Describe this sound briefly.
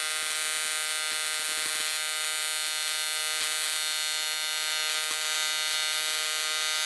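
AC TIG welding arc on aluminum: a steady electric buzz, held without a break while the bead is laid.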